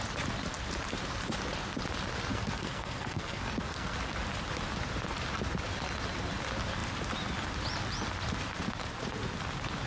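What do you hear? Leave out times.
Steady rain, with many sharp ticks of single drops.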